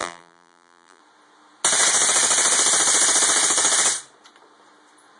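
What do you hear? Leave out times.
9mm AR-15 carbine firing in an indoor range.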